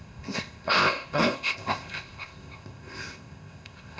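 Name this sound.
dog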